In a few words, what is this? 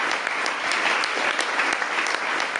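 applause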